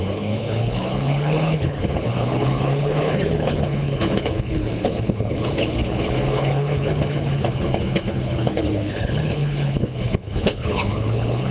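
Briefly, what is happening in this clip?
Rally car engine heard from inside the cabin, accelerating hard and changing up through the gears again and again; the engine note climbs and drops back with each shift.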